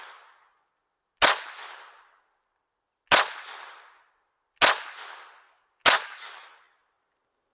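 Walther P22 .22 LR pistol firing four single shots, spaced about one and a half to two seconds apart. Each shot is a sharp crack with a short echo that dies away within about a second.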